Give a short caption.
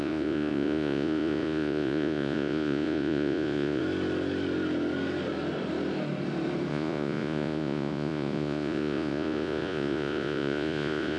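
Aveta Ranger Cub Cross 115cc underbone motorcycle engine running at fairly steady revs while being ridden on a rough trail.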